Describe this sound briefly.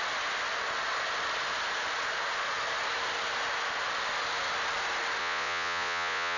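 Shop-Vac wet/dry vacuum running steadily.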